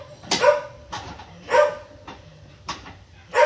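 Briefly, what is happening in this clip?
A dog barking repeatedly.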